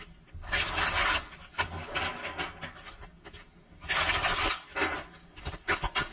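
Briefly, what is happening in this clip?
A deck of cards being shuffled by hand.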